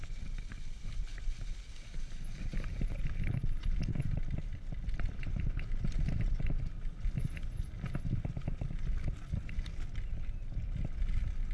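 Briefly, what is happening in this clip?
Mountain bike riding down a dirt forest track: tyres crunching over dirt, stones and dry leaves, the bike rattling over bumps, with wind rumbling on the microphone.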